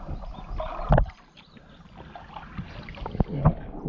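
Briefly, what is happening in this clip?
River water sloshing and splashing around people wading in the shallows.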